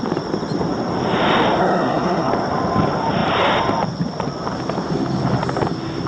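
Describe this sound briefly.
Fireworks display going off: a dense, continuous run of crackles, pops and bangs.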